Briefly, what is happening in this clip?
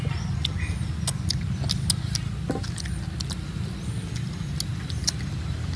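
People eating whole raw fruit: scattered sharp clicks and wet mouth sounds of biting and chewing, over a steady low rumble.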